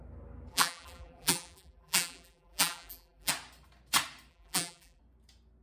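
Green gas BB revolver firing seven sharp pops in steady succession, about two-thirds of a second apart.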